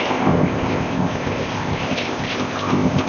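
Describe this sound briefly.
Sea waves washing against shore rocks, with louder surges of surf now and then.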